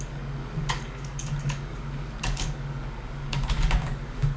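Typing on a computer keyboard: irregular, unhurried keystrokes entering a search, with a low hum underneath.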